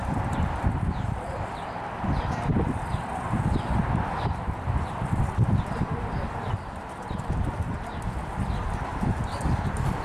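Hoofbeats of horses moving on soft dirt footing, dull irregular thuds. Small birds chirp above them in short falling chirps, repeated throughout.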